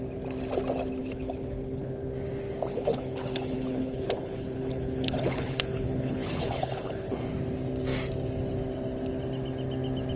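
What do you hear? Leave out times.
A steady low engine hum holding several pitches at once, with scattered light clicks and taps over it.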